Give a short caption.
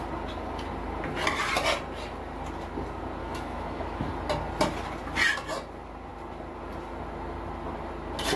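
Utensil scraping and rubbing in a cooking pot: several short rasping strokes.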